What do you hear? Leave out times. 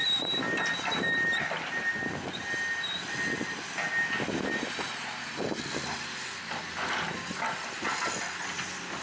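Komatsu PC210 hydraulic excavator working in sand: its diesel engine running under load, with the bucket scraping and clanking in repeated knocks.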